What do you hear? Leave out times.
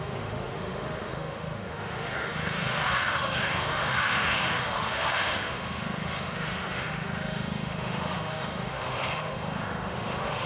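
Twin-turbine police helicopter running in flight, a steady turbine whine and rotor sound as it climbs away after takeoff.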